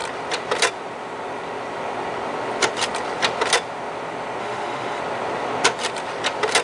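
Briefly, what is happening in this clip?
Slide projector running, its cooling fan humming steadily.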